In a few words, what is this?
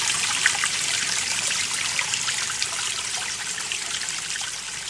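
water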